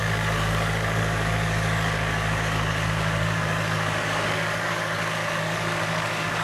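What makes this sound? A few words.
tractor engine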